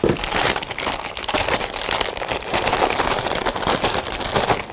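Clear plastic packaging bags crinkling and rustling as plastic handheld case parts are handled and pulled out of them: a dense run of small crackles.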